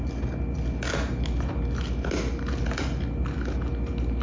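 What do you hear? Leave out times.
Belgian Malinois gnawing a beef rib bone.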